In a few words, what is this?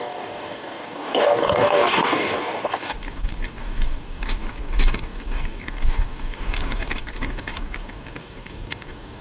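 airsoft gun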